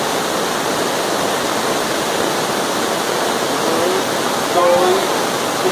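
Steady rushing noise throughout, with a brief voice sound, not words, about three and a half to four and a half seconds in.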